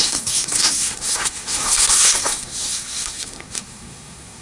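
Rustling and scattered clicks, with one sharp click about two seconds in, dying away about a second before the end.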